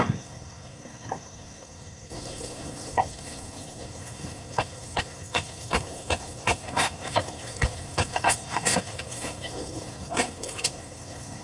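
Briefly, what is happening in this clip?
Machete chopping bamboo.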